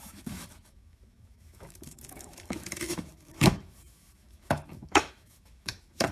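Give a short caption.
Park Tool BX-3 plastic tool case being closed.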